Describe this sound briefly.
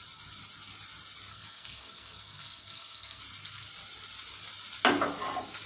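Butter sizzling and bubbling as it melts in a non-stick frying pan over a gas flame, the sizzle growing a little louder as it heats.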